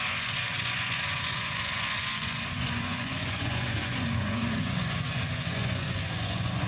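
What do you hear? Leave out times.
Engine of a lifted 1940s Chevrolet mega truck running hard as it pushes through a deep mud bog.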